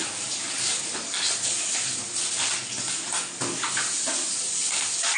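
Toddlers playing: fabric rustling and scattered short vocal sounds, with a louder high-pitched squeal near the end.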